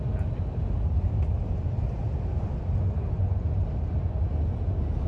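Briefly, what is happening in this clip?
Freight train working upgrade: a steady, heavy low rumble of diesel locomotives and rolling railcars.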